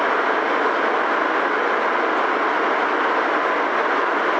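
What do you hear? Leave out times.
Prague Metro M1 train running at a steady speed between stations, heard from inside the car as an even, unchanging rumble and hiss without distinct rail clicks.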